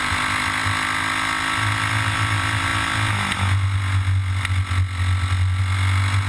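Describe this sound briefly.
Racing kart's single-cylinder engine at full race pace, heard from on board.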